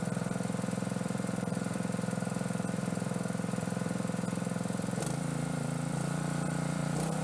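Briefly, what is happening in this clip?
Small gasoline-engine water pump running steadily at a constant speed while dewatering a swamped boat.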